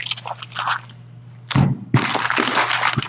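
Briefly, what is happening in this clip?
Foil packs of Upper Deck hockey cards and their cardboard box being handled: irregular crinkling and rustling.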